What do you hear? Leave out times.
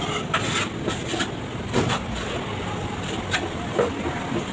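Small scrapes and taps of tiling work, trowel and tile pieces against mortar and tile.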